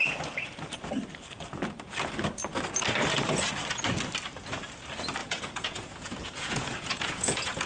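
Dogs' paws and claws pattering and clicking irregularly on a wooden deck as they move about, with a few short high squeaks near the start.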